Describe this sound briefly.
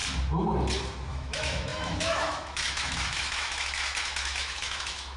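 Audience applause greeting a successful bank shot.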